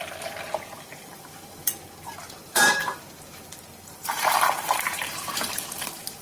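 Hot salted water poured from a pot over cucumbers packed for pickling, heard as a splashing pour in two stretches, with a sharp ringing clink of the vessel just before the middle.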